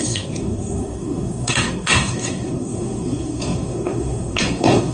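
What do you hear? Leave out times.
Steel spoon clinking and scraping against a bowl and a steel plate while mayonnaise is scooped onto a pizza base.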